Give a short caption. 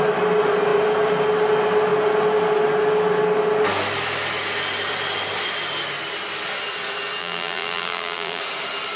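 Circular saw running at full speed.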